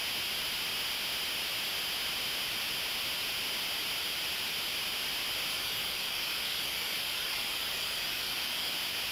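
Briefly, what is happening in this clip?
Washing machine universal motor, with cap screws standing in for its brushes, running flat out at extreme overspeed on a microwave oven transformer's high voltage. It makes a loud, steady high whine over a hiss of arcing at the makeshift brushes.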